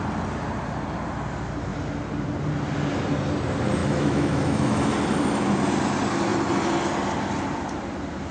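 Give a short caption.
Weightlifter truck lift's electric motor running as it lowers a dump bed.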